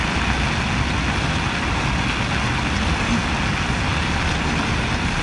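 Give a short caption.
Portable gas camping stove burning steadily under a pot of meat: a continuous, even hiss.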